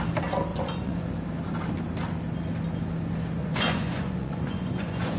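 Trailer wiring and a plastic airline-tube pull wire being pulled through behind a vehicle's rear bumper, rustling and scraping, with one sharp clink about three and a half seconds in, over a steady low hum.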